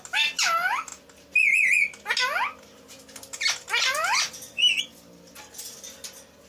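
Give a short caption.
Ring-necked parakeets calling: loud harsh squawks in rapid bouts, many sliding steeply down in pitch, mixed with a short shrill repeated note.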